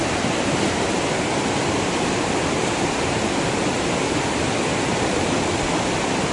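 Fast-flowing river rushing steadily, an even hiss of water with no breaks.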